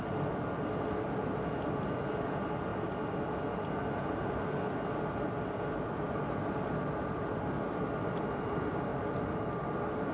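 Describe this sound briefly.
Cabin noise of a Bombardier CRJ-700 climbing after takeoff: the steady roar of its rear-mounted turbofan engines and rushing air, with several steady whining tones over it.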